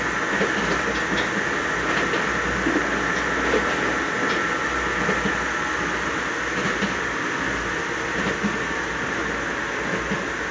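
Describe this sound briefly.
Interior running sound of a Nagoya Municipal Subway 3000 series chopper-control electric train at speed: steady wheel-and-rail noise with a held high whine from its chopper-controlled traction equipment, and occasional clicks as the wheels pass over rail joints.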